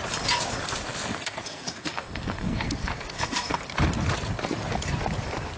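Hooves of several horses clip-clopping on a gravel road as riders and horse-drawn wagons pass, the hoofbeats irregular and overlapping over a low rumble.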